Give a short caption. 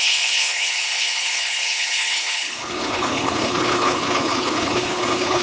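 Small benchtop metal lathe running, turning a 12L14 steel bar, with steady motor tones.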